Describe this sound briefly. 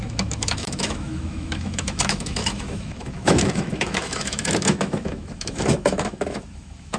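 A gachapon capsule-toy machine worked by hand: a long run of plastic clicks and rattles as the dial is turned and the capsule is taken from the chute. Steadier background noise follows.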